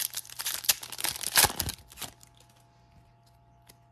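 Foil wrapper of a trading card pack being torn open, crackling and crinkling for about two seconds, then a few faint clicks.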